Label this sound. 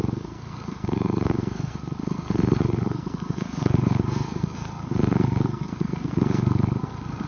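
cat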